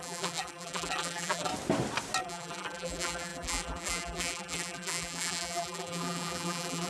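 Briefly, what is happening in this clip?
Metal tongs clicking and knocking against a cast-iron chrysanthemum-bread mold in a quick, irregular run of sharp clicks.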